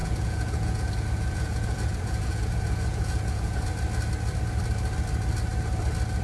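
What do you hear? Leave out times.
2000 Dodge 3500 van's 5.9-litre V8 idling steadily, heard from inside the cab, just after first starting on a replacement ECM. The idle sounds a little weird, like it's going to give out soon, which the owner puts down to something jiggling around or being low on gas.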